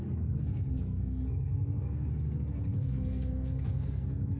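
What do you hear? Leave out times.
Bus engine and drivetrain heard from inside the passenger saloon as the bus drives along, a steady low drone whose note steps up and down several times.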